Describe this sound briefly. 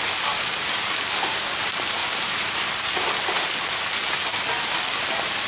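Soft rain falling steadily.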